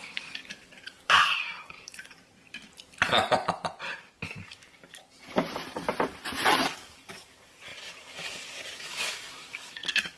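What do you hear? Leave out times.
A person eating and handling a plate and a hot sauce bottle: scattered knocks, clinks and rustles, with a few louder bursts at irregular intervals.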